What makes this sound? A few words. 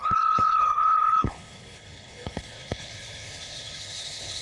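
zipline trolley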